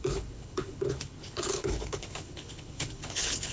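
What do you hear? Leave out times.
Jigsaw puzzle pieces being handled, picked up and set down on a wooden tabletop: a run of light, irregular clicks and taps.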